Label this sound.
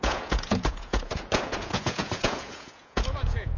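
gunfire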